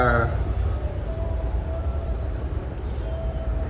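A man's drawn-out vowel for about half a second at the start, then a low steady background rumble with a faint hum that comes and goes.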